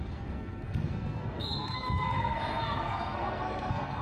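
Volleyball rally in a gym: dull thumps of the ball being struck, then, from about one and a half seconds in, a louder stretch of shouting and calling from players and spectators as the point plays out.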